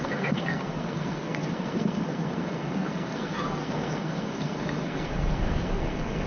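Shallow stream water running over a pebbly bed, a steady hiss, with a few faint ticks.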